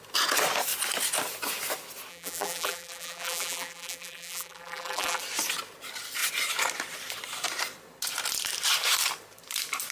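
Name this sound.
plastic wrap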